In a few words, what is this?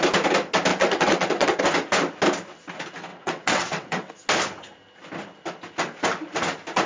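scuffle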